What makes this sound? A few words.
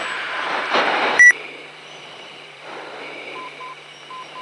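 fighter jet cockpit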